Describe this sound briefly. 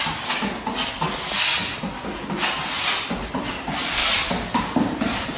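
Putty knife scraping and spreading wood filler into cracks between hardwood floorboards, a run of repeated short scraping strokes, two of them louder than the rest.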